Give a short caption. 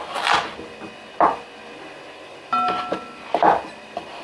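Kitchen knife cutting a carrot on a wooden cutting board.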